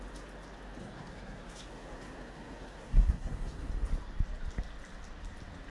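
Steady rain falling, with scattered drips. From about three seconds in, irregular low thuds and rumble on the microphone as the camera is handled.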